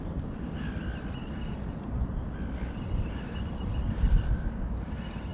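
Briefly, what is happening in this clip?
Wind rumbling on the microphone over a steady water hiss.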